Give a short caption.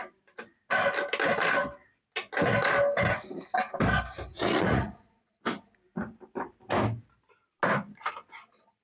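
Knocks and clanks from the rice cooker's metal housing being handled and turned over on the bench, some strokes ringing briefly, in irregular clusters with short pauses.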